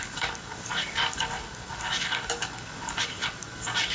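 Metal knitting needles clicking and scraping against each other with yarn rubbing as stitches are knit, a run of small irregular clicks and rustles with a sharper click about half a second in.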